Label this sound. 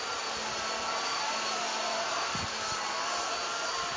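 hair dryer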